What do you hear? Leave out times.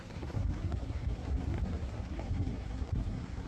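Steady rain pattering on the fabric of a pop-up hunting blind.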